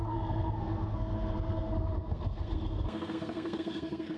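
Car engine held at steady high revs while the car is spun in tight circles in first gear. About three seconds in, the sound changes abruptly and loses its deep rumble.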